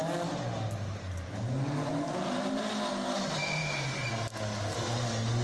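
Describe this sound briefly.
Rear-wheel-drive competition car engine revving hard, its pitch climbing and dropping several times as the driver accelerates and lifts off.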